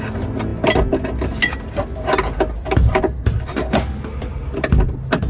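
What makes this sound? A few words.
spanner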